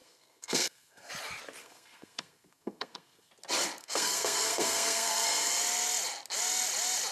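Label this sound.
power drill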